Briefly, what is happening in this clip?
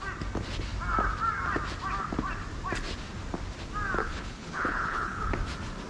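Birds calling over and over in short, chattering bursts, with light footsteps on stone steps beneath.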